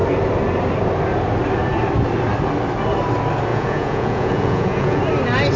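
Indistinct voices over a loud, steady rumbling background noise.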